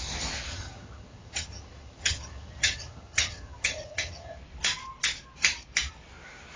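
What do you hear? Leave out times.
Grooming scissors snipping a Yorkshire terrier's hair.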